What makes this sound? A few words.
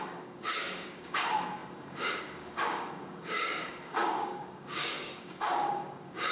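breathing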